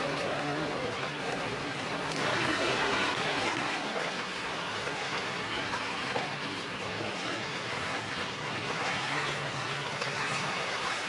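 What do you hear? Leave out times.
A boat engine running steadily at low revs, under a constant hiss of wind and water.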